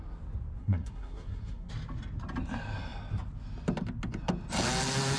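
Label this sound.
cordless ratchet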